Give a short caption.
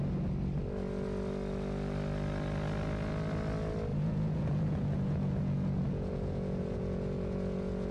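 Motorcycle engine running under way, its pitch stepping up and dropping back several times as it shifts through the gears.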